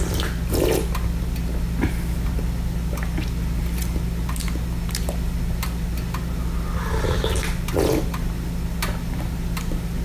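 A person sipping hot tea from a small cup: two short slurping sips, one about half a second in and one near the end, over a low steady hum.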